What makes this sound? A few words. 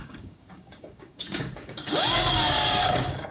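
serger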